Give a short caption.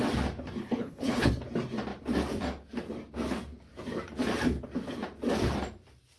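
Wooden board worked with a hand plane to take off the lip between glued boards. First come a few scattered handling knocks.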